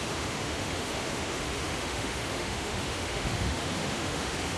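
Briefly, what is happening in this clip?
Waterfall.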